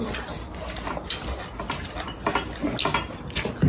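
Light, scattered clicks of chopsticks and tableware against bowls and plates during a meal, with one dull thump near the end.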